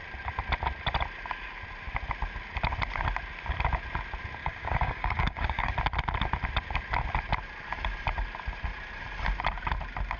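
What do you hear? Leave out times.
Go-kart engine running at speed around a track, picked up by a camera mounted on the kart, with heavy wind buffeting on the microphone.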